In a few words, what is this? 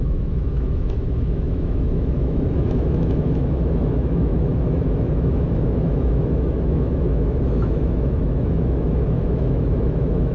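jet engine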